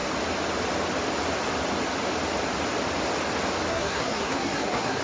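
A steady, even hiss of background noise that does not change, with a faint tick about four seconds in.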